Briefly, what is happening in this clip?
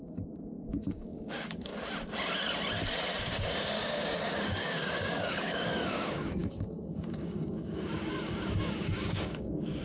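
Axial Capra RC rock crawler's electric motor and geared drivetrain whining as it creeps up a rock, rising and falling in pitch with the throttle. Now and then there are sharp clicks and knocks as the tyres and chassis hit the rock.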